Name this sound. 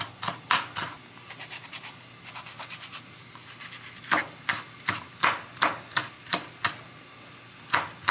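knife chopping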